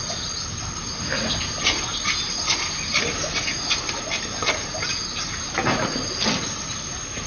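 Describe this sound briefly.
Steady high-pitched drone of crickets or other insects.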